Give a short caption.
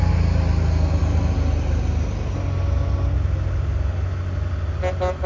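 Diesel semi trucks rumbling steadily as they pass in a truck parade.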